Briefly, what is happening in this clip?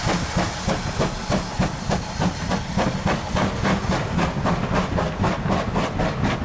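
Steam locomotive starting away: a steady hiss of steam.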